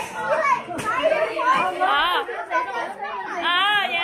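Children's high-pitched voices and chatter, with a single sharp click about a second in.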